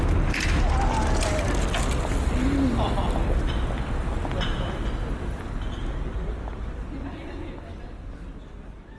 Berlin: Vermessungspunkt Friedel- / Pflügerstraße - Klangvermessung Kreuzkölln ::: 22.06.2012 ::: 00:27
22 June 2012, 00:27